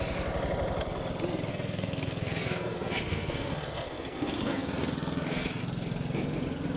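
Yamaha Factor 150's single-cylinder engine idling steadily close by, with an even, fast pulse.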